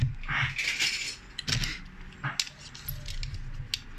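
Small die-cast metal toy cars clinking and rattling against one another as a hand rummages through a pile of them, with a few sharp clicks.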